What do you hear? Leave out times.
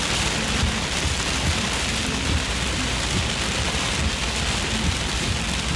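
Heavy rain hitting a moving car's roof and windscreen, heard from inside the cabin: a dense, steady hiss with many small low thuds.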